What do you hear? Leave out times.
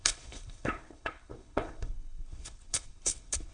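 A deck of oracle cards being shuffled by hand over a cloth-covered table.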